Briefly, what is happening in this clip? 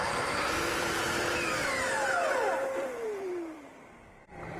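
DeWalt sliding compound miter saw's motor whining up to speed, running steadily while the blade cuts a shallow kerf across a 3/4-inch MDF board.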